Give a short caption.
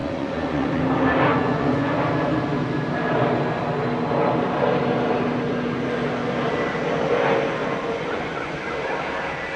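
Airbus A320neo-family airliner landing, its twin turbofan engines running with a rushing roar and a steady hum.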